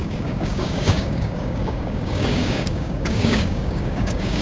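Steady low rumble of city traffic, with a faint sharp knock about a second in.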